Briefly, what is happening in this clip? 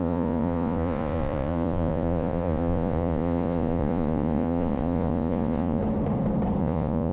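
A group of superbikes and motorcycles riding through a tunnel, engines revving up and easing off several times.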